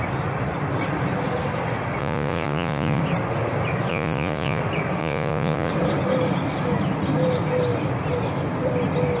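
Outdoor ambience: a steady low background noise with birds calling over it, quick high chirps in short series and, from about halfway through, a run of short, evenly repeated lower notes.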